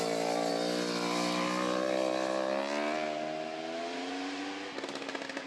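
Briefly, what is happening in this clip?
Yamaha YZF-R1 superbike passing at speed.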